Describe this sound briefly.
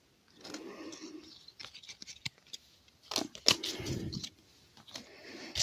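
Hockey trading cards being shuffled and slid through the hands, with soft scraping and light clicks.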